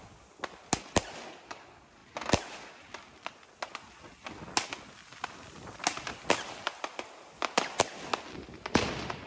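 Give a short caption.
Weco Bloody Mary, a 12-shot 20 mm consumer firework battery (cake), firing: a long run of sharp bangs and crackles as its shots go up and burst.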